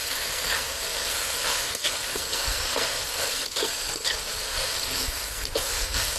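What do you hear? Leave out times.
Shredded cabbage, carrot and capsicum sizzling in a steel kadai as they are stir-fried, a steady hiss with a metal spatula scraping and clicking against the pan many times.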